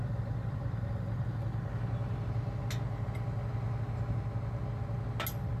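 Hydraulic excavator's diesel engine idling steadily. A few light metallic clinks of a wrench on the boom's hydraulic line fitting, the sharpest about five seconds in.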